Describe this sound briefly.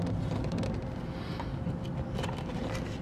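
A plastic pizza server scraping and knocking against a metal pizza pan as slices are lifted. It makes a string of short clicks and scrapes.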